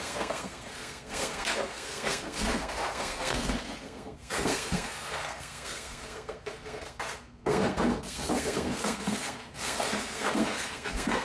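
Foam packing end caps being pulled off a boxed cutting machine and set aside: irregular rubbing, scraping and handling knocks, with a sudden louder knock about seven and a half seconds in.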